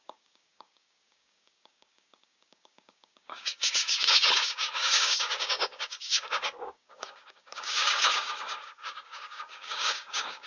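A person shivering from the cold: a run of rapid, faint clicks of chattering teeth, then two long, shaky hissing bursts, starting about three and seven seconds in.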